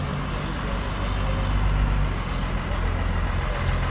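Engine of a lowered custom semi-truck rolling slowly closer, a steady low rumble that grows a little louder.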